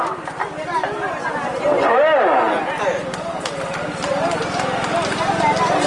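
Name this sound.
voice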